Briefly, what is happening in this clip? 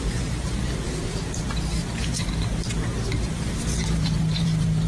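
Light clicks and ticks of stiff hard-monofilament weed-guard pieces being handled against a jig head held in a fly-tying vise.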